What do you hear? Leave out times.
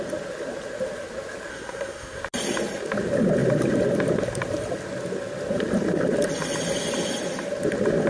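Scuba diver's regulator breathing underwater.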